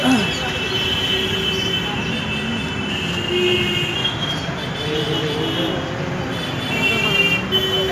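Busy street noise: traffic and people's voices in a steady background din, with long, high steady tones coming and going throughout.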